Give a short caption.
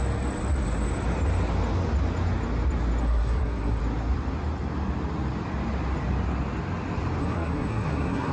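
Road traffic with a low engine rumble from passing vehicles, including a bus.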